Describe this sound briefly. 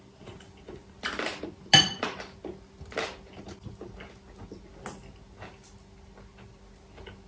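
Tableware and food being handled at a laden table: scattered soft clicks and taps.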